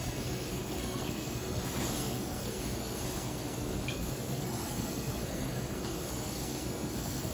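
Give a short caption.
Steady sizzling hiss of steak, chicken and mushrooms cooking on a teppanyaki griddle, with a few light clinks of the chef's spatula on the steel.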